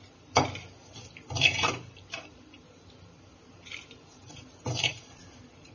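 Metal serving spoon clinking and scraping against a stainless steel bowl and pan in about five separate knocks, as dry minced mutton is scooped out and spread in the bowl.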